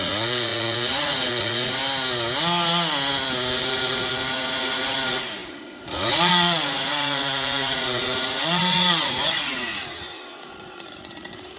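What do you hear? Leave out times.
Two-stroke chainsaw felling a large fire-killed tree, its engine speed rising and falling as it works the cut.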